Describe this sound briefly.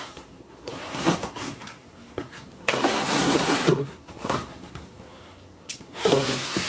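A cardboard box being opened: a knife blade slitting packing tape along the box's seams in several raspy scraping strokes.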